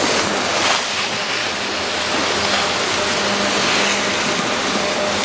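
Steady rushing hiss of skiing downhill: skis sliding over packed snow, with wind rushing over the microphone. It swells slightly about half a second in and again around three and a half seconds in.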